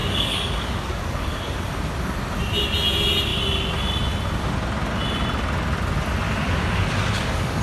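Busy road traffic with a steady low engine rumble, and vehicle horns sounding a few times, the longest about three seconds in.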